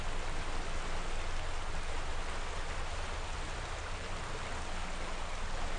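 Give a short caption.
River rapids.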